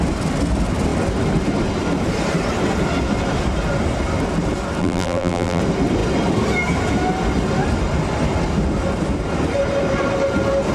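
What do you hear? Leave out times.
A CC 201 diesel-electric locomotive passes close by with its engine running. A long string of passenger coaches follows, rolling past steadily on the rails.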